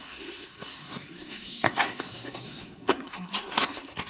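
Cardboard packaging and paper booklets being handled: rustling and scraping, with a few sharp taps and knocks about two seconds in and again around three to four seconds in.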